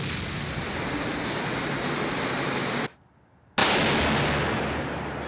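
US Navy electromagnetic railgun shots: the loud roar of one shot runs about three seconds and cuts off. Nearly four seconds in, a second shot hits with a sudden blast whose roar dies away slowly.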